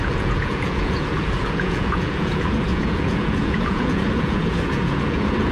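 Steady background noise with a low rumble and a few faint, scattered ticks.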